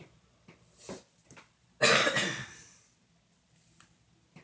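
A single loud, close cough lasting about half a second, a little over one and a half seconds in. It is surrounded by a few faint short ticks and knocks.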